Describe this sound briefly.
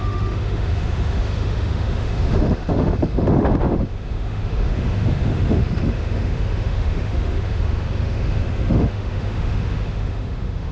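Heavy diesel truck engine running as a Kenworth tractor pulling a lowbed trailer moves through an intersection.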